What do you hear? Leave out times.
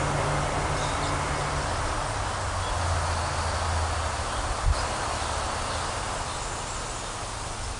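Steady outdoor background noise as picked up by a trail camera's microphone: a low rumble and soft hiss.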